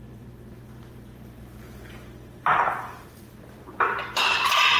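Ceramic dishes clattering on a stone countertop: one sharp clack a little past halfway, then three quick clinks near the end.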